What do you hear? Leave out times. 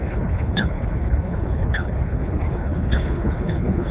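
Wild birds calling over a steady low background rumble.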